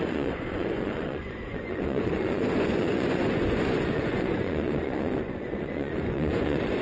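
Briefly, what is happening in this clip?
Wind from the flight airspeed rushing over the microphone of a pole-held camera under a tandem paraglider: a steady low rumble that swells and eases.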